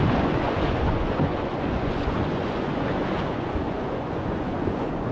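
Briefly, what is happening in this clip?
Whitewater rapids rushing steadily around a canoe as it runs them, with a few short, sharp knocks along the way.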